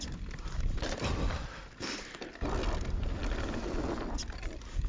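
Mountain bike ridden hard over dirt jumps: wind buffeting the rider's microphone and the tyres running on dirt, with sudden thuds and rattles of the bike, one about a second in and another a little after two and a half seconds.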